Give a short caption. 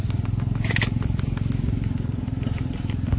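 A motor engine running steadily with a low pulsing rumble.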